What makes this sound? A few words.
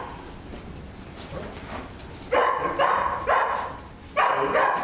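dog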